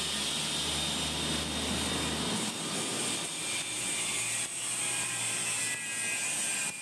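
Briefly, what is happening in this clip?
Electric grinder working a metal motorcycle exhaust pipe: a steady grinding whine whose pitch sags and recovers as it bears on the metal.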